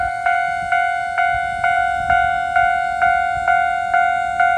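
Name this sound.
level crossing bell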